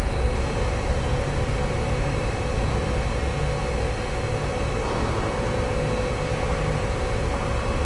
ambient sounds in the former Quelle distribution center
Nuremberg, Germany, 14 April 2011